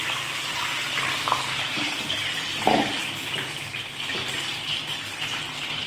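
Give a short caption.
Peeled boiled eggs sizzling in hot oil in a metal wok, a steady hiss that starts suddenly as they go in and eases a little later on.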